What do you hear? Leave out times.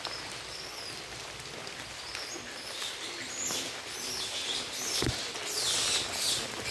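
Outdoor ambience in a forest canopy.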